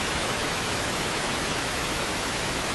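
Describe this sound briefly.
Television static.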